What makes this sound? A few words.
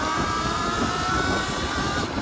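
electric dirt bike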